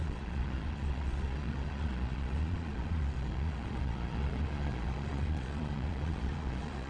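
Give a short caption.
Freight cars of a long Norfolk Southern train rolling past, a steady low rumble of steel wheels on rail with a few faint clicks.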